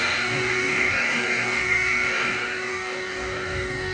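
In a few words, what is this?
scoreboard horn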